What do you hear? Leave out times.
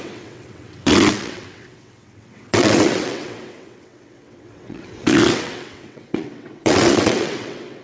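A 100-shot Fire Of Revenge firework cake firing its shells.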